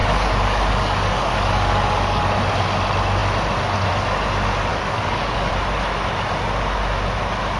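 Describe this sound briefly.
Diesel engine of an inland motor cargo barge running as the vessel passes along the canal: a steady low rumble that waxes and wanes slightly, under a continuous rushing noise.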